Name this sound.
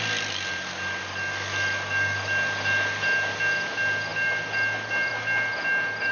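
crossing bell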